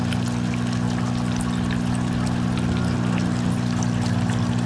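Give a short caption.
Steady hum of aquarium equipment with trickling, bubbling water from the tank, holding a few fixed low tones throughout.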